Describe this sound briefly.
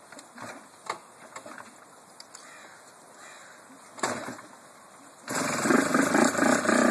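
1994 Suzuki RGV250's two-stroke V-twin on a cold start.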